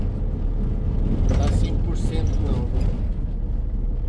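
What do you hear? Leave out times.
Steady in-cab drone of engine and tyre noise from a Mercedes-Benz Sprinter van cruising on an asphalt highway.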